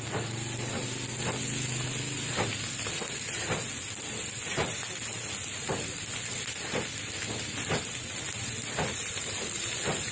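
Whole fish grilling on a wire rack over a charcoal fire: a quiet, steady sizzle with irregular pops and crackles about once a second, one sharper crack about six and a half seconds in.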